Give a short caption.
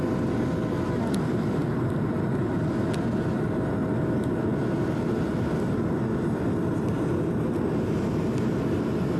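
Cabin noise of an Airbus A220 in its climb after takeoff: a loud, steady rush of its Pratt & Whitney PW1500G geared turbofan engines and the airflow over the fuselage, heard from a window seat.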